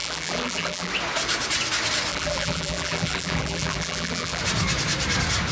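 Quick, even rubbing strokes, about five or six a second, as a boy works a strip of black bicycle rubber with his hands.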